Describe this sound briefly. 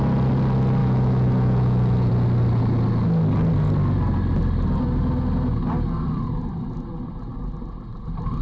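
Motorcycle engine running on the move, heard from the bike itself under heavy wind rush.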